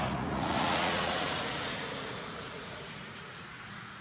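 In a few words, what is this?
vehicle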